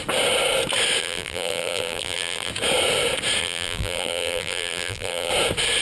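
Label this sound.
breathing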